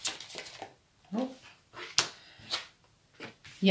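Tarot cards shuffled with quick clicks, then a few cards laid on the table with separate sharp taps. A short low vocal sound about one and a half seconds in, and a spoken word at the end.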